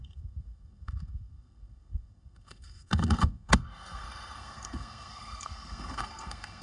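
Plastic handling clicks and knocks as a DJI Mavic 2 flight battery is pushed and snapped into the drone's body, loudest about three seconds in. From about four seconds in, once the battery's power button is pressed, a steady faint hiss with a few small ticks follows.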